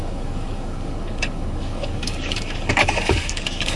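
Steady low rumble inside a parked car, with a few small clicks. About three seconds in comes a short, louder sip of lemonade through a straw, ending in a swallow.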